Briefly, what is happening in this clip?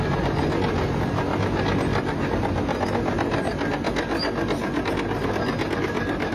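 Crawler bulldozer working: diesel engine running with the steel tracks clanking and clattering, loud and steady.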